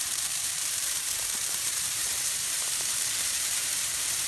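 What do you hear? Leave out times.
A dry Christmas tree burning in a metal barrel as its smoking needles flare into tall flames.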